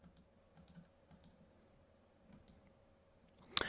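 A few faint computer mouse clicks, scattered and short, over a low room hush, with one sharper click just before the end.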